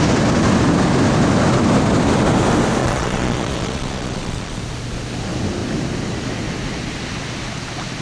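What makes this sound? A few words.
ocean waves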